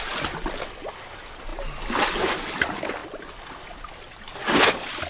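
Shallow water lapping and splashing in irregular surges, three stronger ones about two seconds apart.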